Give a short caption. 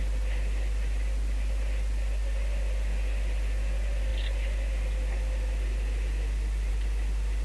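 Boat engine running steadily under wind noise on the microphone: a constant low rumble with a steady hum over it, and a few faint ticks.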